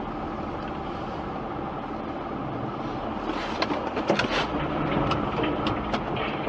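Steady engine and tyre noise heard inside a car's cabin while driving on a snowy road, with a few light clicks between about three and a half and six and a half seconds in.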